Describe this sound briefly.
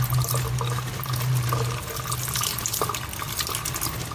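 Water running from a kitchen tap and splashing off a whole watermelon as it is rinsed and turned by hand, with a steady low hum underneath.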